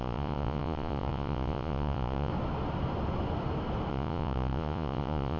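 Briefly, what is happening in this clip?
Inside a vehicle cab driving at motorway speed: steady engine drone and tyre and road noise.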